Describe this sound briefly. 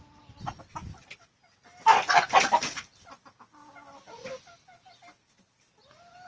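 Chickens clucking in short, scattered calls.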